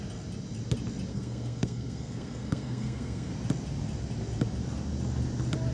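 Basketball bouncing on an asphalt court: a sharp smack about once a second, seven times, the first the loudest, over a steady low rumble.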